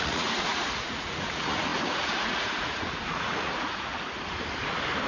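Small waves lapping on a loch's beach, a steady wash that swells and eases every second or two, with wind in the background.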